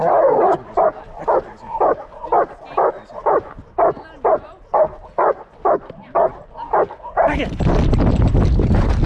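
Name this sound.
dog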